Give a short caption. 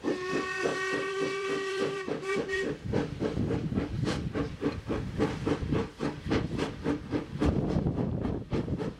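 Steam locomotive (Sri Lanka Railways B2B No. 213) working toward the camera, its exhaust chuffing in a fast, even rhythm that grows steadily louder.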